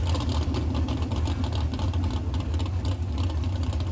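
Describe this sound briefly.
Small-tire drag car's engine running loud and steady.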